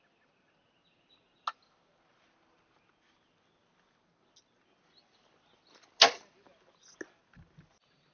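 A compound bow is shot: one sharp crack from the string's release about five and a half seconds in, followed about a second later by a fainter knock. A single smaller click comes earlier, while the bow is held at full draw.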